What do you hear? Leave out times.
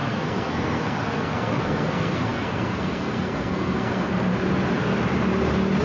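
Steady city street traffic noise, a continuous rush of passing vehicles.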